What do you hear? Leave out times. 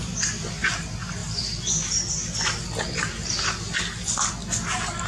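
Scattered small clicks and crackles of dry leaves and a twig as a baby macaque handles them, with a few sharper snaps.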